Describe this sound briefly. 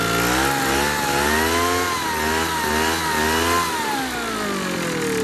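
The 60cc two-stroke engine of a backpack mist blower, warm and just started, climbs to a steady speed.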